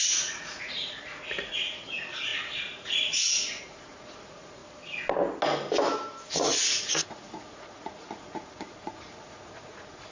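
Kitchen prep sounds of utensils and dishes. Light scraping with small chirp-like squeaks comes first. Then a quick clatter of knocks about four and a half to six and a half seconds in, with one short ringing clink, followed by a few faint light taps.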